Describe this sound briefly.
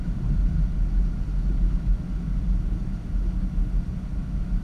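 Land Rover Discovery driving slowly through a shallow creek bed: a steady low rumble of engine and vehicle vibration, picked up by a GoPro mounted on the bonnet.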